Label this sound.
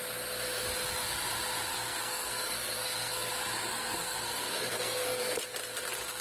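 vacuum cleaner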